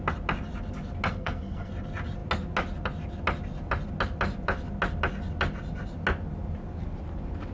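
Chalk tapping and scraping on a blackboard while words are written: a quick, irregular run of sharp taps that stops about five and a half seconds in.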